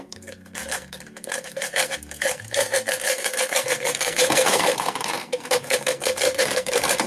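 Gumballs and small toy surprises rattling out of a plastic bottle and dropping into a clear plastic tub: a rapid clatter of many small clicks, growing denser about two and a half seconds in.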